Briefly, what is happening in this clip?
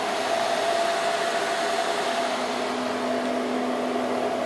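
Dell PowerEdge 2950 server's cooling fans running with a steady whir and hum.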